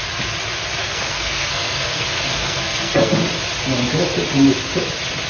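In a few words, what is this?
frying pan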